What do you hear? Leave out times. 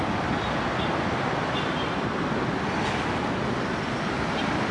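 Road traffic on a busy city street.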